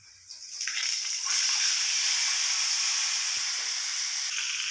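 Hot oil in a wok sizzling as a whole marinated chicken goes into it to fry: a loud, steady hiss that starts about half a second in and grows louder at about a second and a half.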